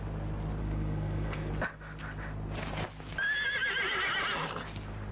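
A horse whinnying: one high, quavering call about three and a half seconds in that lasts about a second and a half. Before it a steady low hum runs on the soundtrack and stops about one and a half seconds in.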